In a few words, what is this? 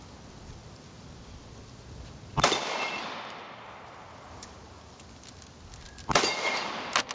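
pistol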